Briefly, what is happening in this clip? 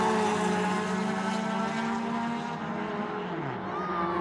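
Race car engines running hard on track, several engine notes at once, pitch rising and falling as the cars lift and accelerate.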